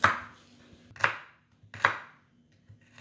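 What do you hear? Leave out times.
Kitchen knife slicing shallots on a wooden cutting board.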